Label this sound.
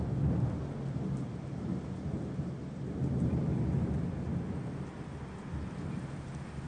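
rumble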